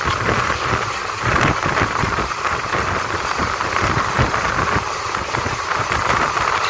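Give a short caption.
Passenger train running at speed, heard from an open coach door: a steady rush of wind and wheel-on-rail noise with a low rumble, and a few sharp clicks.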